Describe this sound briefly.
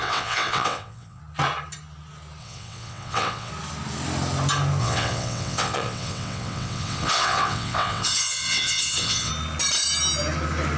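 Steel tyre levers clanking and scraping against the steel rim of a tractor wheel as the tyre bead is pried over it: irregular metallic knocks with a short ring.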